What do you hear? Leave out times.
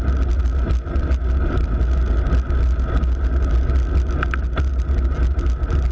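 Steady low rumble of road and wind noise picked up through a handlebar-mounted action camera on a road bike climbing.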